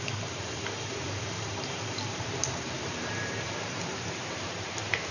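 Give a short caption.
Battered potato slices deep-frying in oil in a kadai: a steady sizzle with scattered small pops.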